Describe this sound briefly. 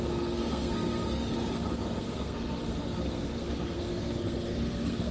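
Hydraulic metal baler's power unit running steadily, its motor and pump giving an even hum with a few steady tones.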